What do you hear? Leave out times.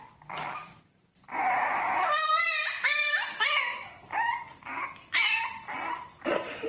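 A dog whining and yipping in a string of pitch-bending calls.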